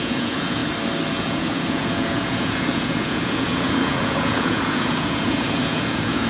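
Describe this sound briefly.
Weight-shift microlight trike's engine and pusher propeller running steadily as it lands and taxis.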